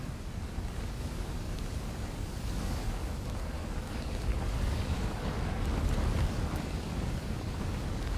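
Erupting volcanic fissure: a steady, deep rumbling roar that swells and eases slightly.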